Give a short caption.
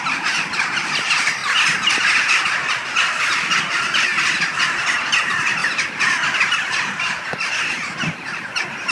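A rook colony: a large flock of rooks cawing together in a dense, continuous chorus of overlapping calls.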